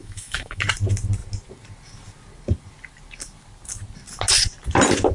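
Mayonnaise squeezed from a soft pouch onto borscht, then a metal spoon stirring it in a glass bowl: scattered small clicks and short wet noises, with the busiest stretch near the end.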